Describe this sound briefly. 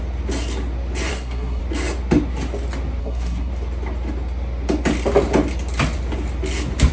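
Irregular knocks, taps and clicks from hands working on the metal frame of an animal enclosure from underneath, during assembly, over a steady low hum.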